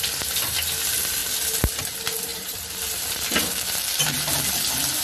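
Chopped onions sizzling steadily in hot refined oil in a metal kadai, the start of frying them. Near the end a spatula starts stirring them through the pan.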